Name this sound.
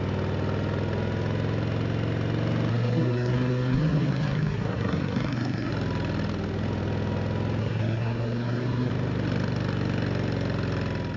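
motorcycle exhaust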